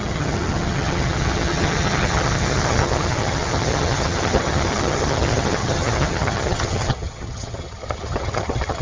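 Ice, water and snow thrown up by dynamite blasts under lake ice raining back down: a steady rushing hiss like heavy rain. It drops away abruptly about three-quarters of the way through, leaving scattered taps of pieces landing.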